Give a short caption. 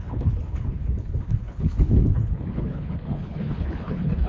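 Wind buffeting the camera microphone on an open bass boat, an uneven low rumble throughout.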